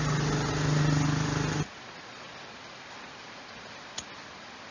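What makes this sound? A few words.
lighter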